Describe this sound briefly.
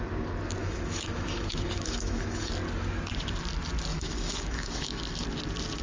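Soft paper crinkling and scratchy rustling in short irregular bursts, with scattered small clicks, like a scrunched paper straw wrapper being worked.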